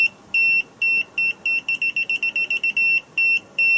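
GVDA GD166B clamp meter's beeper sounding in non-contact voltage (NCV) detection mode: a train of high, pure-toned beeps, about two a second, that quickens to a rapid run of short beeps around the middle and then slows again. The quickening marks a stronger mains field being sensed.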